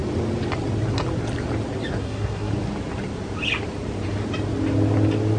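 A caged pet bird chirping faintly a few times over a steady low hum, with light ticks of small hands and food on a plastic high-chair tray.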